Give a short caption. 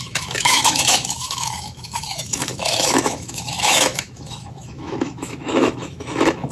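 A person biting and chewing freezer frost and hollow ice, in irregular crunches throughout.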